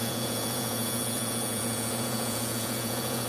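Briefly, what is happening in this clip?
Bandsaw running steadily with a constant motor hum while its blade cuts a curved line through scrap wood.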